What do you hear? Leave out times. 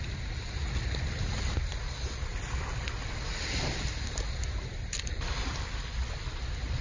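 Wind rumbling on the microphone over waves washing on a sandy shore, the wash swelling a few times, with scattered small clicks and cracks.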